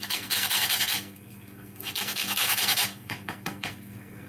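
A lemon being zested on a handheld metal grater: two runs of quick rasping strokes, the second starting about two seconds in, followed by a few light taps.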